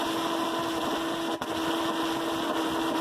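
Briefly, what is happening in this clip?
Tesla-valve pulse jet engine running with a loud, steady buzzing note.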